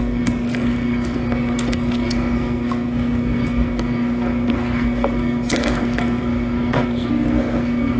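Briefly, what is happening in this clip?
Hand-worked slime being pressed and stretched in a tray, giving scattered soft clicks and pops.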